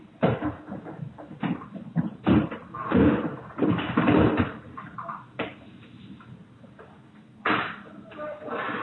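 A door being handled, with a series of knocks, thumps and rustling as bags are moved at the doorway, then a sharp thump near the end as the door shuts.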